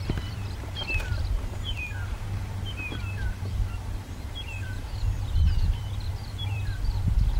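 Birds calling in the bush: many short, quick chirps repeated throughout, over a steady low rumble with a few dull low thumps.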